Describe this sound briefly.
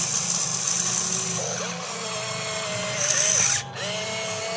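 Radio-controlled model excavator's electric motors whining as the boom digs and the upper body swings round. The pitch glides up as each movement starts and drops as it stops, several times over a steady low hum.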